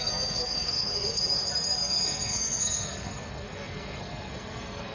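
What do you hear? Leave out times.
Beijing Subway Line 8 train braking to a stop beside the platform.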